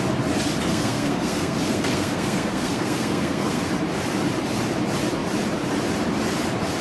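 Blackboard eraser rubbed over a chalkboard in repeated back-and-forth strokes, wiping off chalk writing.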